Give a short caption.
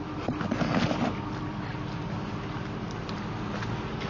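Jeep Grand Cherokee engine idling low and steady.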